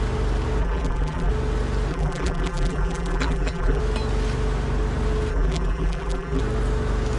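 Boat engine running steadily at an even speed, a constant drone with a hum, and a few faint ticks about two to four seconds in.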